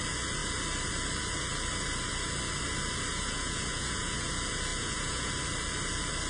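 Steady electrical mains hum with faint hiss from the microphone and sound system, with a few thin high tones held steady above it.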